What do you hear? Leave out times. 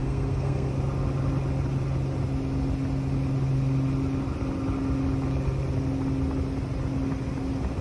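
Cessna 210's six-cylinder piston engine and propeller at full takeoff power, heard from inside the cockpit.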